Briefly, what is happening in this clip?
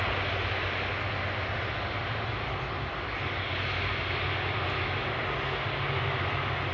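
Airbus A330 jet engines running as the airliner rolls out along the runway after landing, a steady noise that slowly fades as it slows and moves away.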